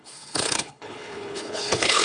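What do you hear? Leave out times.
Cordless Makita 18V impact driver driving screws into wooden cabinet panels.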